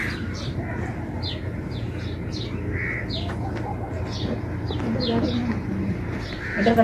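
Birds chirping in the background: many short, high, quick chirps repeating every fraction of a second. A brief pitched call comes near the end.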